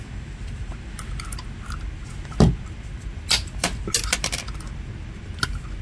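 Pliers clicking and snapping against the wires in a metal outlet box: a few sharp clicks, the loudest just after the middle followed by a quick run of several, then one more near the end.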